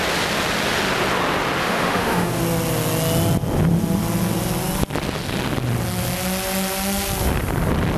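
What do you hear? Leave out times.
DJI Phantom quadcopter's motors and propellers whirring under a steady wash of wind and propeller noise. Higher motor tones come and go, shifting in pitch several times as it manoeuvres.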